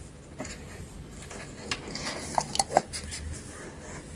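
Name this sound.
petting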